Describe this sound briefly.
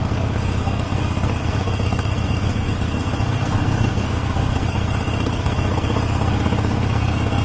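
Motorcycle engine running under way, heard from the bike.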